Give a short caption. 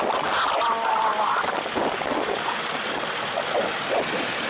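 Farm tractor's diesel engine running steadily while it works the flooded paddy.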